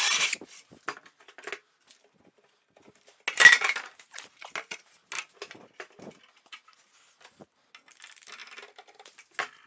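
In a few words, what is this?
drill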